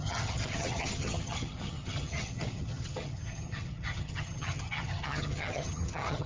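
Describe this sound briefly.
A dog panting close by, in short irregular breaths, over a low steady hum.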